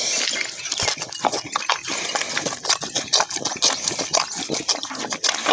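Bullock drinking from a steel basin of liquid: a rapid, irregular run of wet slurps and sucking clicks with no pause.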